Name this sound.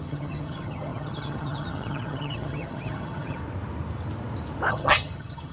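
dog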